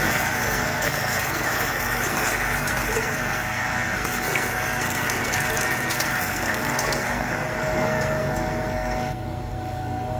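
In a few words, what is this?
molten metal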